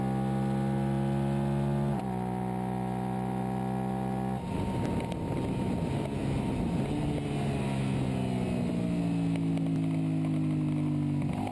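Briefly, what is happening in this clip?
Suzuki SV650's V-twin engine running hard on track. Its pitch climbs under acceleration and steps down at gear changes.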